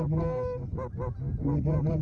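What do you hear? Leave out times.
Canada goose honks and clucks: single spaced calls for most of the time.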